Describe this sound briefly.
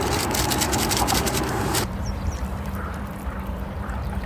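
Steady rush of a shallow river riffle, with small clicks and knocks of a vacuum flask being handled on a metal mesh table.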